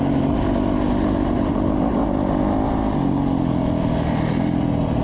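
Dirt bike engine running hard under a rider, its note shifting as the throttle is worked, about two and a half seconds in.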